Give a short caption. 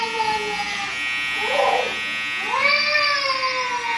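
Cordless hair trimmer buzzing steadily as it cuts along the nape of the neck.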